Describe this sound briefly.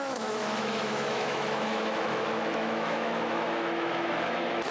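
Le Mans prototype race cars passing at speed, one after another. The engines change pitch through gear changes and drop in pitch as each car goes by.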